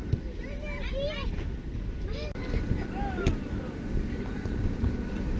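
Steady low rumble of an inflatable bounce house's electric air blower, with children's high voices calling out over it and a sharp knock about three seconds in.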